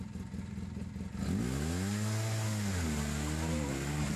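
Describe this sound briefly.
Polaris RZR 4 side-by-side engine running steadily under load.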